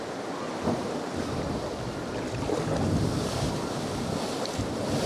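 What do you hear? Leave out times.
Sea swell surging and breaking against the foot of a cliff, a steady rushing wash of water that swells in several surges, with wind buffeting the microphone.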